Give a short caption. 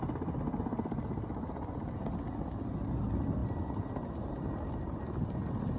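Two Russian military helicopters flying past low, their engines and rotors making a steady, continuous noise.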